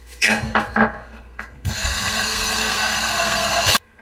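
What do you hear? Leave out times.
A few sharp knocks and rattles.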